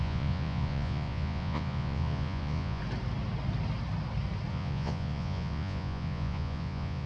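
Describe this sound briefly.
Steady outdoor background noise.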